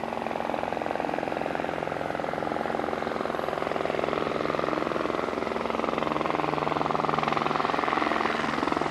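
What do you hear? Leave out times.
Helibras AS350 B3 helicopter's single turboshaft engine and main rotor passing close by, with a high turbine whine.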